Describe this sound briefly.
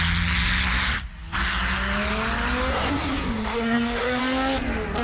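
Audi Formula E electric race car's drivetrain whine, several pitched tones layered over a rushing hiss.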